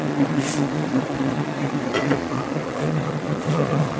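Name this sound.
range hood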